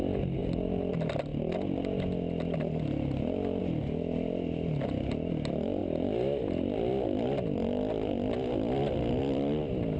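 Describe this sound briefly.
Dirt bike engine running hard, its revs rising and falling constantly as the rider works the throttle and gears. A few sharp knocks stand out above it.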